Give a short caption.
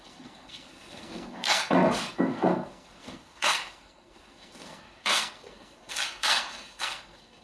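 Putty knife scraping and clicking against a small tray of ceiling putty in short, irregular strokes.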